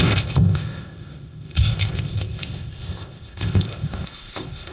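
Metal clicks and clatter of hand tools on a boiler's brass hydraulic block as a tight, corroded flow sensor fitting is worked loose, with one sharp, loud knock about two seconds in and small clicks after.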